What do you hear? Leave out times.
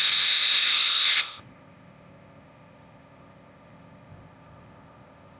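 Electric drill running as a twist bit bores down into a clear plastic rod held in a vise.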